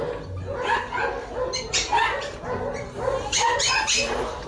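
Newborn Shih Tzu puppy giving a string of short, high-pitched squeaks and cries, thickest near the end.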